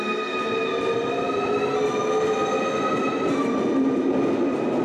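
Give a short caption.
ZSSK class 671 double-deck electric multiple unit pulling away: its traction electrics whine in a stack of tones that rise and jump up in pitch a few times as it accelerates.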